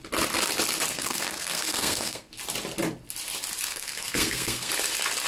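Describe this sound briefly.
Thin clear plastic packaging crinkling and rustling as the bag of diamond-painting drills is opened and the strips of small sealed drill bags are pulled out.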